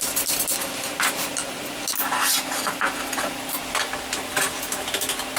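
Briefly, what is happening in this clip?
Small clicks, taps and knocks of 3D-printed plastic connectors and wooden dowels being handled and screwed together. The sounds are scattered and irregular.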